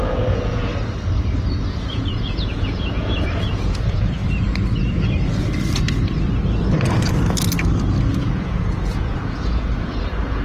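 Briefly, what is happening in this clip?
Outdoor background: a steady low rumble with faint bird chirps.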